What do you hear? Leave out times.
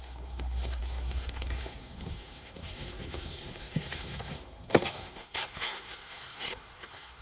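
Pink cleaning powder sprinkled onto wet, soap-covered sponges: soft pattering and crackling as the clumps land.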